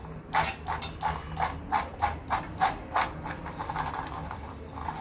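Wet boiled peanuts shaken in a stainless-steel mesh strainer to drain off the cooking water: a rhythmic rustling swish about three times a second, going softer and more even for the last couple of seconds.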